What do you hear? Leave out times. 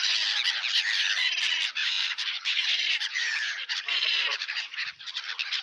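A flock of black-headed gulls squawking continuously over one another while they crowd in for bread.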